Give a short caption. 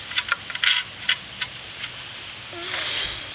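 Light metallic clicks and taps of generator parts and hardware being handled and fitted together, several in quick succession.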